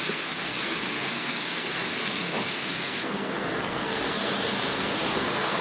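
Ramly burger patties and buns sizzling in oil on a flat-top griddle: a steady hiss. The hiss drops suddenly about three seconds in, then builds back within a second or so.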